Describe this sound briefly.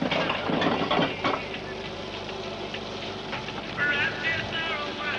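Food sizzling in a frying pan.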